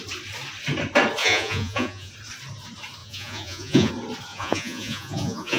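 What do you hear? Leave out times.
Water splashing from a tap onto steel utensils, coming in irregular bursts, with sharp clinks of steel dishes.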